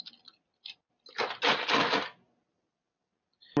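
Ice cubes clinking into a tall glass: a few light clicks, then a rattle lasting about a second near the middle.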